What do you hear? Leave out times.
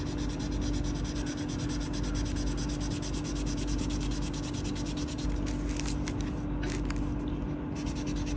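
Crayon rubbing back and forth on paper as sky and clouds are shaded in, a steady scratchy rubbing, over a constant low hum.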